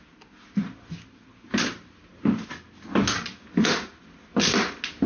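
Footsteps going down a wooden staircase, a knock on the wooden treads about every two-thirds of a second, growing louder from about one and a half seconds in.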